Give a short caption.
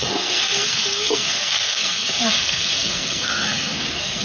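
Chopped onions frying in hot sunflower oil in a large metal pan, with a steady sizzle and a spoon scraping as they are stirred.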